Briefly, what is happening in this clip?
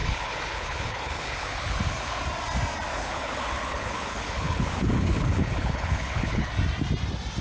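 A Jet Ranger helicopter flying by, its turbine and rotor noise swelling with a sweeping, phasing whoosh as it passes close.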